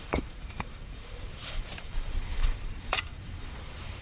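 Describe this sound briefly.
Gloved hands handling wood and hand tools on a leaf-strewn woodland floor: dry leaves rustling, with a few sharp clicks and knocks.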